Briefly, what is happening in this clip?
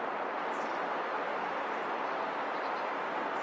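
Steady rushing of flowing river water, with small birds chirping and trilling faintly now and then above it.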